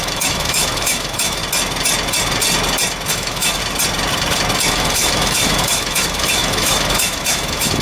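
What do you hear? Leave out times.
Farmall Super H's four-cylinder engine idling steadily, with the hinged rain-cap flapper on the exhaust stack tapping rapidly and unevenly as the exhaust pulses lift it and let it fall.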